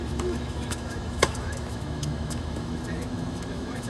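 Tennis ball struck by rackets during a rally: one sharp, loud racket hit from close by about one and a half seconds in, with fainter hits and bounces from the far end of the court. A steady low hum runs underneath.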